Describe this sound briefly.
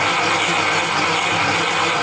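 Electric stand mixer running steadily, its dough hook kneading bread dough as water is worked into the flour.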